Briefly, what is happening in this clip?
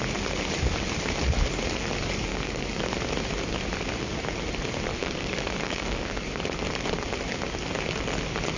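Steady rain falling on a surface, a continuous hiss of many small drops with scattered louder drip ticks.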